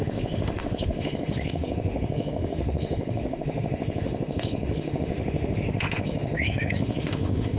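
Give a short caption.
Outdoor ambience.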